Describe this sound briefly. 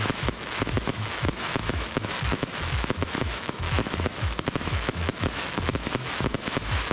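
Fireworks display.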